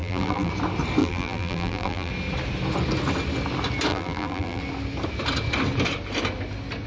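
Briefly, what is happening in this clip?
Heavy diesel machinery running steadily: a Kobelco crawler excavator breaking and scraping through a stone-and-rubble wall, with repeated clattering knocks of rock under the bucket and a backhoe loader's engine.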